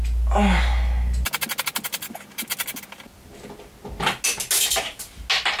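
A brief vocal sound over a low hum, then a fast even run of clicks, about ten a second, lasting under two seconds, then a few scattered sharp knocks, as of tools or parts being handled.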